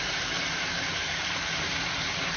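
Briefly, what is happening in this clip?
Bath tap running hard into a bathtub, the stream splashing steadily into foaming bubble-bath water.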